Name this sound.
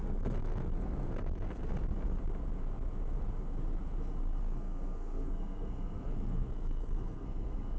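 subway train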